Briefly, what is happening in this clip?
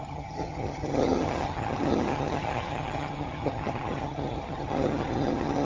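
Yamaha dirt bike engine revving up and down as the bike rides over a rough, rocky gravel track.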